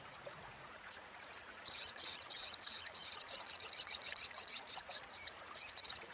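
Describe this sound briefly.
Olive-backed sunbird (sogok ontong) giving its rapid, high-pitched chattering 'crecetan' call: fast runs of sharp chirps.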